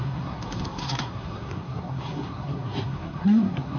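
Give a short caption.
A person biting into and chewing a biscuit-and-ice-cream sandwich, giving a run of small crunches.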